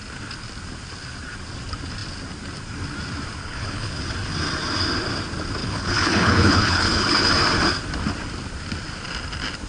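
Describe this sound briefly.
Dog sled moving over packed snow: a steady hiss of the runners sliding.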